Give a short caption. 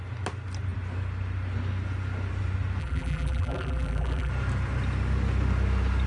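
A steady low rumble that slowly grows louder.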